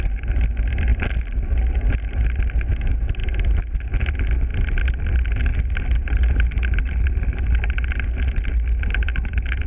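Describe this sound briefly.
Mountain bike riding a rough dirt trail: heavy wind rumble on the microphone, with frequent rattles and knocks from the bike and tyres over bumps.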